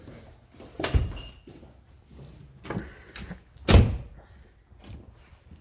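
Car door of a 2010 Porsche 911 Carrera S being shut: two heavy thumps, one about half a second in and a louder one about three and a half seconds in, with a lighter knock between them.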